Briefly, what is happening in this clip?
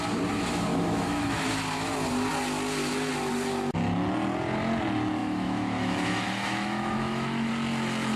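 Mud-bog truck engines revving hard through a mud pit.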